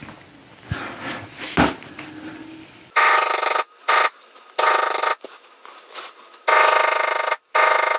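Lightweight poly maul tapping a steep-edge beveler into tooling leather, in short bursts with pauses between them, starting about three seconds in. The beveler is being walked along the carved lines to deepen and crisp the bevelled edges.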